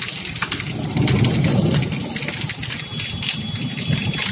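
Heavy rain falling on a flat concrete rooftop, a steady hiss of drops splattering on the wet surface. A low rumble swells about a second in and fades away by the middle.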